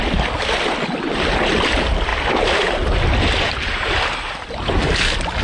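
Shallow bay water sloshing and splashing as someone wades through it in uneven surges, with wind buffeting the microphone.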